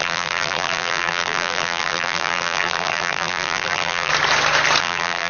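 Audience applauding, a dense, steady patter of many hands clapping, over a constant low hum.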